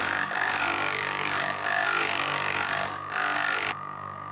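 Chisel steel being ground on the spinning stone of an electric sharpening grinder: a steady grinding hiss with a brief break about three seconds in. The grinding stops near the end, leaving only the grinder's motor hum.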